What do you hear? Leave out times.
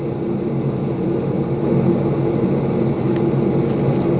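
Steady drone of a jet bomber's engines heard inside the cockpit and fuselage, a constant low hum with a hiss over it, slowly growing louder.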